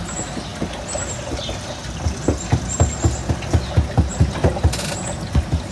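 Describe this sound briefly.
Hands patting and pressing down damp sand in a plastic utility tray, firming the sand mound that serves as the mould for a concrete bird bath. A run of soft, irregular pats and thumps.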